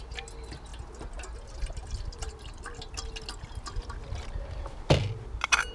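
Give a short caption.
Water poured from a plastic bottle into a small aluminium kettle as it fills. Later come a few sharp knocks and clatters.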